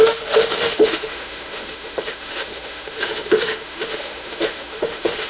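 Paper towel wiping the inside of a thin clear plastic soda bottle, the plastic crinkling and crackling in irregular short bursts, a quick cluster about half a second in and scattered ones after.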